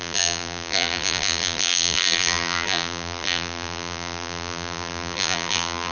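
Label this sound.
handlebar parts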